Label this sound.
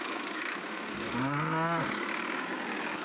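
tractor engine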